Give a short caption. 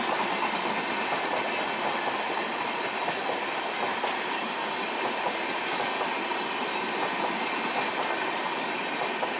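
Express train coaches passing close at speed: a steady rumble and rapid clatter of bogie wheels over the rail joints.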